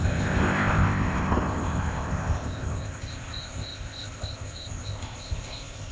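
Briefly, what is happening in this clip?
Crickets chirping steadily in a high, pulsing trill.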